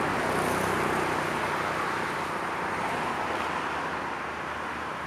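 Steady road traffic on a multi-lane highway: cars and motorcycles going past, a continuous rush of tyre and engine noise that eases a little near the end.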